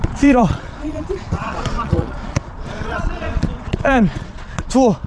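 Footballs being kicked between players in a passing drill, short sharp knocks. Loud shouted calls with a falling pitch come about half a second in and twice near the end, with quieter voices between them.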